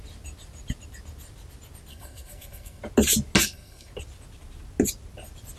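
Pencil's eraser tip rubbing on watercolour paper in a few short strokes, two close together just past the middle and one near the end, fading a pencil guide line; otherwise near silence.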